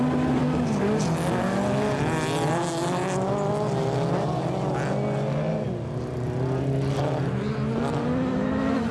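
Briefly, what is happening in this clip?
Several dirt-track race car engines running together as a pack, their pitch repeatedly rising and falling as they accelerate and lift off through the corners.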